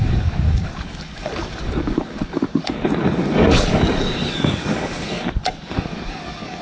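A cast with a Daiwa baitcasting reel: a swish of the rod, then the spool whirring with a thin falling whine as it slows. A sharp click about five and a half seconds in marks the reel being engaged. There is another sharp click a little before the cast and a low rumble at the start.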